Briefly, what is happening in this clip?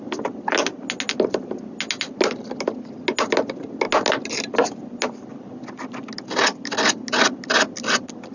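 Metal clicks and short scrapes of a Galil rifle bolt being worked in its steel receiver: seated, rotated into lock against the chamber face and drawn back out, in irregular bursts, to leave witness marks on the marker-coated locking lugs.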